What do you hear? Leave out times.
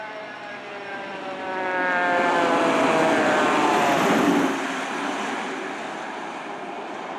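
Fire apparatus sirens responding.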